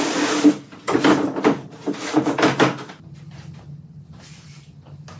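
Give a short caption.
A long sheet of mahogany plywood being flipped over and laid down on a wooden work table: a run of scraping, sliding and knocking sounds as the sheet flexes and slides across the table boards.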